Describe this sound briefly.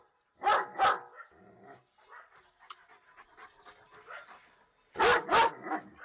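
German Shepherd barking: about a dozen loud, separate barks in irregular runs, the first ones drawn out.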